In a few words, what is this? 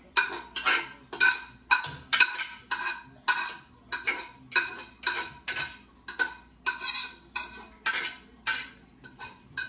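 stirring spoon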